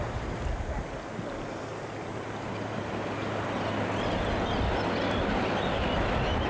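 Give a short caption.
Outdoor coastal ambience: a steady rushing noise that slowly grows louder.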